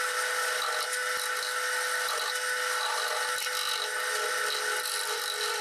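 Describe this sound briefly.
Axminster wood lathe switching on and running with a low hum.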